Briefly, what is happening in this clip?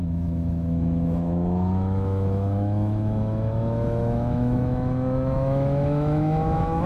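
Yamaha MT-09's inline-three engine running hard at highway speed.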